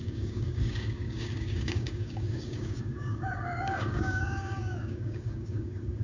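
A rooster crows once, faintly, about three and a half seconds in. A few soft snaps and rustles come from water spinach stems being picked by hand.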